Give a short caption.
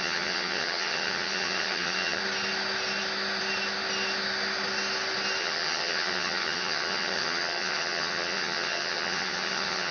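Electric nail drill whirring steadily as its bit files gel off long nails.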